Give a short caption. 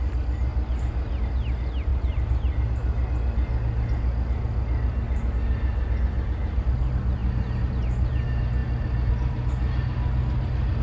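EMD GP9 diesel-electric locomotive with a 16-cylinder two-stroke 567 engine approaching slowly, its engine running with a steady low drone.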